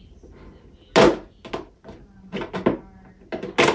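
Utility knife blade scoring hard clear plastic: a series of sharp scrapes and clicks, about seven in all, the loudest about a second in and a quick cluster near the end.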